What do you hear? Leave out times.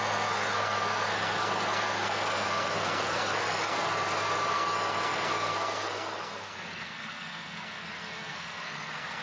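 Scania V8 diesel engine of a converted Steiger Cougar tractor working hard pulling a cultivator, its steady drone growing louder as it approaches.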